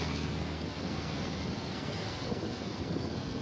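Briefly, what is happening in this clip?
Steady road noise from a vehicle driving through city traffic, with wind rushing over the microphone. The engine sounds of passing traffic swell and fade now and then.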